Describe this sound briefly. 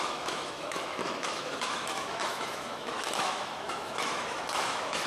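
Badminton rally.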